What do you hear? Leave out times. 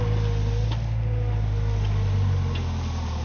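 Compact track loader's diesel engine running steadily under work.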